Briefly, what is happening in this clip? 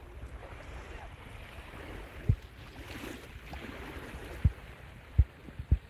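Small waves washing onto a sandy shore, a steady soft surf. Sharp low thumps on the microphone, about a dozen in all, stand out above it at irregular moments.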